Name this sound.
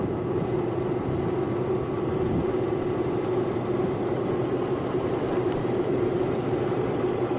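car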